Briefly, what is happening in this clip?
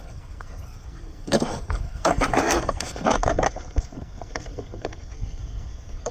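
A Caravan Hound and a Rottweiler puppy play-fighting on grass.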